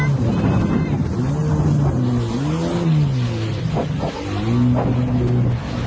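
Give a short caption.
Jet ski engine running at speed, its pitch rising and falling several times as the throttle is worked, with rushing wind and water noise.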